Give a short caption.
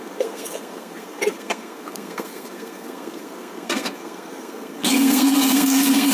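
A few small clicks over faint room sound.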